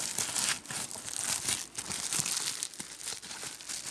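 Plastic crinkling and rustling as it is handled, a dense run of small crackles and clicks.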